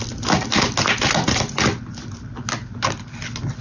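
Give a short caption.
Tarot cards being handled.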